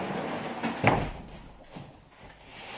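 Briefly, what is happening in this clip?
Sheets of 3/4-inch OSB tongue-and-groove subflooring scraping as they are slid one over another onto a stack, in two long slides.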